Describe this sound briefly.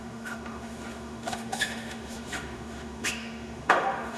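Chrome hubcap on a VW Karmann Ghia's steel wheel being pried loose by hand: small metal clicks and scrapes at its rim.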